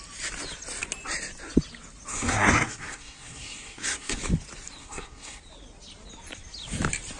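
Two German Shepherds play-fighting, giving short, irregular vocal bursts; the loudest and longest comes about two and a half seconds in.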